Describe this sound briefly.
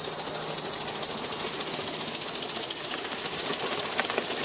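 Gauge 1 live-steam model locomotive running with its train.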